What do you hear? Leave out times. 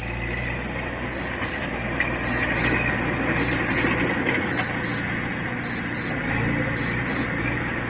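Komatsu bulldozer's diesel engine running steadily under work, with rattling and clanking from the machine.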